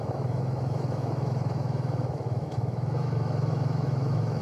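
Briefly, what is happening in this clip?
Yamaha motorcycle engine running steadily while being ridden, heard from the rider's seat as a constant low drone with road noise.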